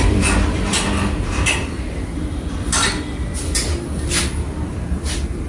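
Scattered light metallic clicks and knocks, about a dozen, irregularly spaced, as the metal parts of a treadle sewing machine stand (flywheel, pitman rod and small hardware) are handled and fitted, over a low rumble.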